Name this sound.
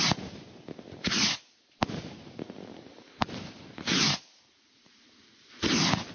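bottle rocket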